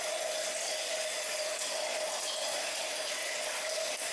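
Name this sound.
water tap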